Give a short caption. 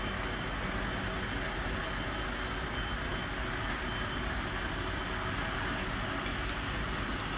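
Heavy diesel machinery running steadily.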